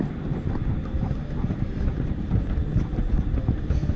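Polyester aircraft covering fabric handled and pulled taut by hand over a wing: irregular rustling and crinkling with soft, uneven knocks.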